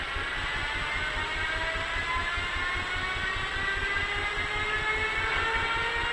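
A Siemens Vectron electric locomotive's traction equipment whining in several parallel tones that climb slowly and steadily in pitch as it moves off and gathers speed.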